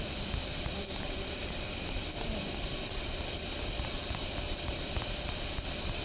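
Steady, faint high-pitched hiss of background noise, with a faint pulse about once a second.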